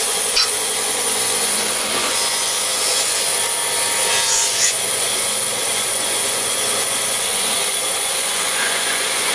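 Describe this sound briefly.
Band saw running steadily while its blade cuts through a block of wood.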